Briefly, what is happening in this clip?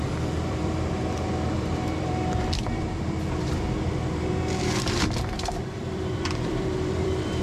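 Kubota skid steer's diesel engine running steadily under hydraulic load while an OMEF tree shear works.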